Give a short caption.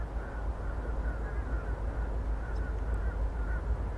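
Birds calling in a long series of short calls, over a steady low rumble.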